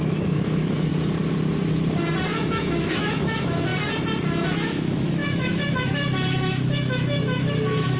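Tour bus's multi-tone 'telolet' horn playing a quick tune of short notes, starting about two seconds in. A steady engine drone from the vehicles runs underneath.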